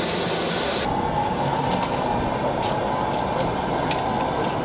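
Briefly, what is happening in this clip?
Embraer Legacy 600 business jet's turbofan engines running as it taxis.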